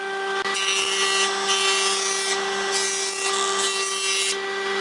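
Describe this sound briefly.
Electric jointer-planer running with a steady whine while its cutterhead shaves a wooden board in repeated passes. Each pass is a long rough rush of cutting noise, with short breaks between passes.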